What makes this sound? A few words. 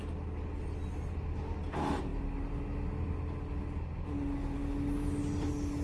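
telehandler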